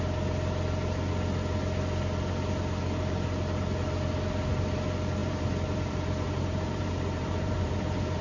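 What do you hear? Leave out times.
Tractor engine running steadily while it powers the hydraulics that tilt a mobile grain dryer upright, with a steady high hum over the low drone.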